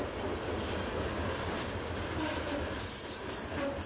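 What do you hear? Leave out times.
Freight train cars rolling past close by: a steady rumble of steel wheels on rail.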